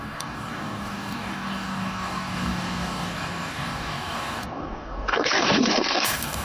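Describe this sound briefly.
Stream water running around a brown trout held in the current.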